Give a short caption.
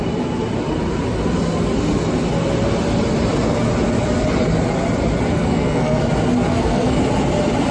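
Tokyu 5050-series electric train pulling out of a station.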